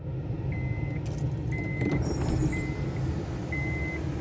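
Car engine idling just after being started, with a dashboard warning chime beeping about once a second. A click about two seconds in as the electric sunroof opens.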